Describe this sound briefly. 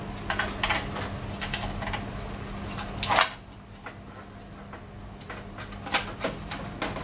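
Irregular clicks and light metal knocks as a photocopier's main board, mounted in its sheet-metal bracket, is handled and fitted into the machine's metal frame.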